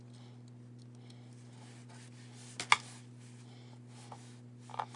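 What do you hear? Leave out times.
Scissors snipping through craft felt, faint over a steady low hum.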